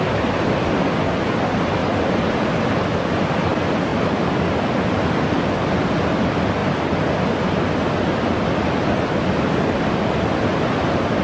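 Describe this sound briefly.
Whitewater of a canoe slalom course rushing in a steady, unbroken roar.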